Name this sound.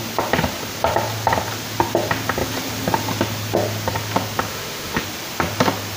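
plastic container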